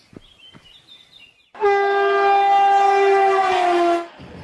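Train horn sounding one long blast of a little over two seconds, its pitch sagging slightly just before it stops. A steady rumble of the train follows.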